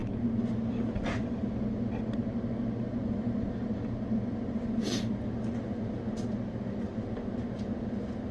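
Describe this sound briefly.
Steady low machine hum with a few sharp clicks and knocks.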